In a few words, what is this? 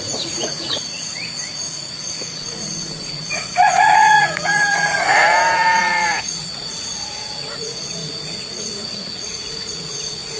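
rooster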